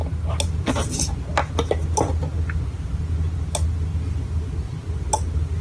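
Scattered sharp clicks, about eight of them, uneven in spacing, from a homemade dishwasher controller during its hardware test, over a low steady hum.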